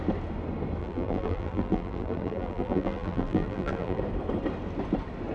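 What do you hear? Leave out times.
A diesel train running past, its wheels clicking steadily over the rail joints.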